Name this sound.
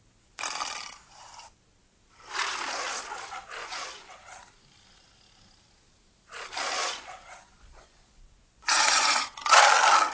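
lion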